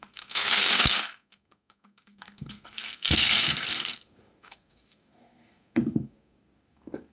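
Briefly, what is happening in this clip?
Airsoft BBs pouring out of a mid-cap magazine held open by an unloader tool, in several bursts of rattling.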